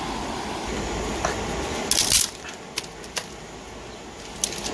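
Dry sticks being handled and laid on gravel: a loud clatter of wood about two seconds in, followed by a few lighter clicks.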